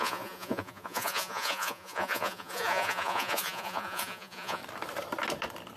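Hard plastic clicking and rattling in irregular bursts, with a stretch of rustling about three seconds in. It is a Bakugan ball being worked at to pry it out of a hole in its plastic packaging that is too small for it.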